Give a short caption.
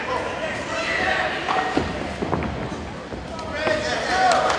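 Shouting voices from ringside at a live boxing bout, with several sharp thuds from the ring in between, in a large echoing hall.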